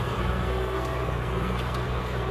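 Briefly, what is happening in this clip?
Kubota M6040 SU tractor's diesel engine running steadily under load while pulling a plow through mud.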